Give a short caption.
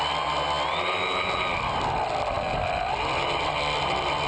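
A tricopter's three motors and propellers buzzing loudly, heard from a camera on the craft. The pitch rises and falls with the throttle.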